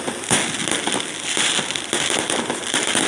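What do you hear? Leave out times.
Aerial fireworks bursting: a dozen or so sharp bangs at irregular intervals, over a steady background of crackling.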